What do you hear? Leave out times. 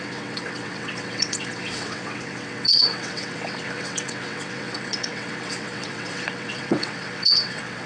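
Golden mantella frogs calling.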